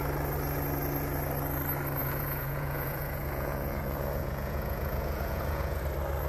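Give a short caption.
Helicopter coming in to land, its rotor and engine running loud and steady.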